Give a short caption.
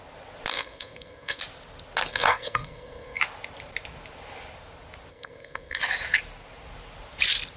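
Irregular sharp clicks and crunches from slime and makeup being worked by hand.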